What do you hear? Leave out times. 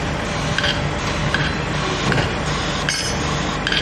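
Sheet piling rig running with a steady mechanical hum.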